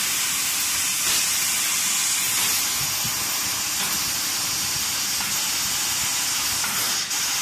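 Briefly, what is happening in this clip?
Fiber laser cutting machine hissing loudly as its assist-gas jet blows through the nozzle while the head cuts sheet steel.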